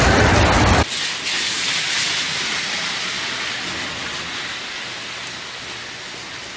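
Heavy rain falling, a steady hiss of water on the ground and parked cars. About a second in it cuts abruptly from a louder, fuller rush to a thinner hiss that slowly fades.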